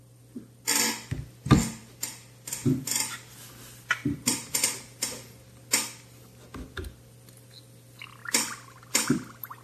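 Water splashing and sloshing, with light knocks of a Ronson gas lighter against a plastic tub, as the lighter is dunked and turned under water in a check for gas leaks. It comes as a dozen or so short, irregular splashes and clicks.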